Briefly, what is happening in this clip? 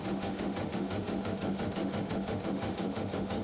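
CNY portable computerized embroidery machine stitching, its side cover off: a rapid, even clatter of needle strokes as the needle bar drives and the hoop shifts. It is a test run after repair of the sagging presser foot, going smoothly with no thread breaks.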